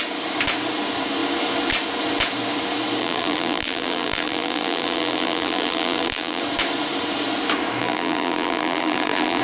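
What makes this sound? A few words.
TIG welder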